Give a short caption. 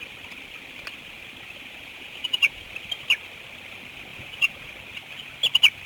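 Bald eagle chirps: short, high, squeaky calls, singly or in quick clusters of two or three, scattered through a faint steady hiss.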